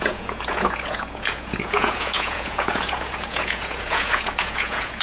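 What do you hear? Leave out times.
Close-miked eating: chewing and wet mouth clicks and smacks from people eating sausages in buns, irregular and scattered.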